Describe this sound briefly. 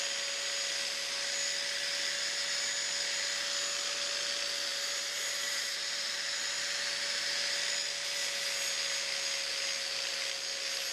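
Angle grinder running steadily, its disc grinding across a sheet of 1018 mild steel: a constant motor whine under the hiss of abrasive on metal.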